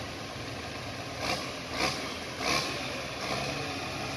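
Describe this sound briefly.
Pulling tractor's engine idling while hitched to the sled.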